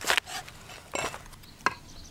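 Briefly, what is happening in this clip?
Cleaver chopping banana blossom on a wooden chopping block.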